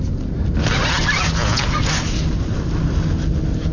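A heavy conventional fishing reel working line under load from a hooked sturgeon, its scratchy mechanical noise strongest a second or two in, over a steady low rumble.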